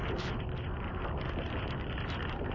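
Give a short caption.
Heavy rain pouring down, with wind buffeting the microphone in a steady low rumble.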